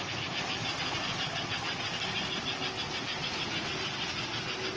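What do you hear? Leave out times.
American Flyer S-gauge steam locomotives, a 293 Pacific and a 336 Northern, running on the layout track: a rapid, steady chuffing from their choo-choo smoke units over motor hum and wheels rolling on the rails.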